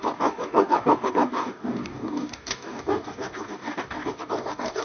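Fingers rubbing a rub-on transfer onto a paper lampshade, a quick run of short scratchy strokes, several a second, which grow softer after about two seconds.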